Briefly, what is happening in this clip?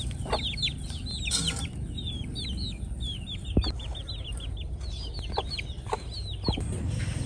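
Chickens calling.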